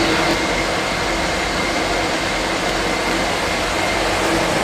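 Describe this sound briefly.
A steady mechanical hum with background traffic noise.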